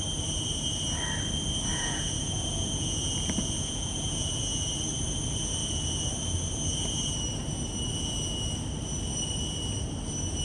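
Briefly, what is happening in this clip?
Insects keep up a steady, high-pitched drone.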